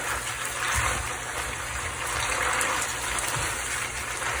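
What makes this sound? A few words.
frying pan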